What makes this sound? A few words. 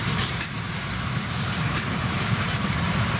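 steam locomotive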